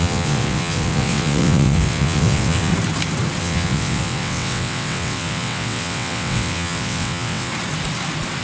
Rumbling Thunder
South Yorkshire, England August 2017, recorded with voice recorder on a Samsung Galaxy S8 smartphone and edited with Adobe Audition.